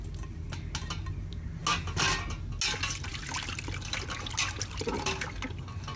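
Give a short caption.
Water splashing and dripping.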